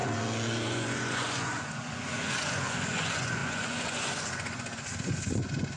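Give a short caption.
Engines of motor vehicles passing on the road.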